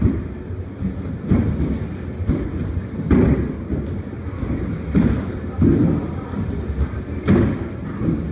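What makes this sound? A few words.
box jumps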